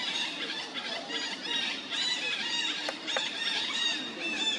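Macaque squealing: a rapid series of short, high-pitched arched calls. A brief sharp click comes a little after two and a half seconds in.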